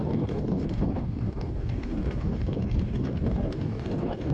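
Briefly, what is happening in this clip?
Mountain bike rattling and clattering over a rocky dirt track, with wind rushing over the microphone.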